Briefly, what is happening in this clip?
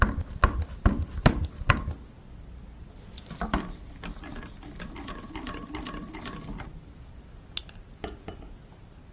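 Liquid sloshing and splashing in a glass jug, with a stick blender run in three short pulses whose motor whine rises and falls, mixing oils and lye solution into soap batter.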